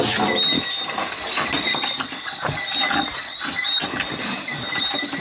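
Scattered scrapes, rustles and clicks as plastic drums and debris are shifted in the search for a land crab, with a louder scrape right at the start and a sharp click about four seconds in. A faint steady high-pitched tone runs underneath.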